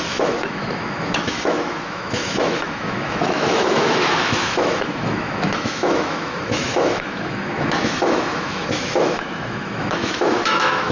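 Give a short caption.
Semi-automatic aluminium tube filling and sealing machine running.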